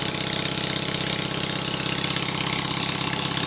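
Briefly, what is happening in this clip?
Stuart Sirius model steam engine running on compressed air, with loud hissing from the exhaust.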